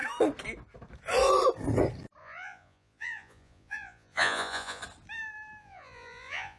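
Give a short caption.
A domestic cat giving four short, clipped bark-like calls in quick succession.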